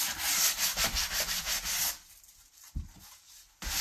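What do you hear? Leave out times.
Sandpaper held by hand rubbing over a painted wooden cabinet-door frame in back-and-forth strokes, the final sanding of the finish. It stops briefly a few times between passes.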